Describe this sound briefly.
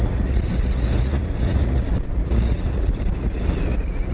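Motorcycle engine running steadily at road speed.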